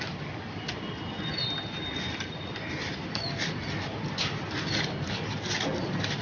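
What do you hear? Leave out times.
Scissors snipping through folded chart paper in short sharp cuts, with small birds chirping now and then in the background.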